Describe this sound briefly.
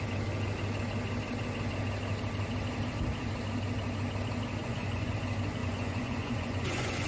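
Scania P380 truck's six-cylinder diesel engine idling steadily.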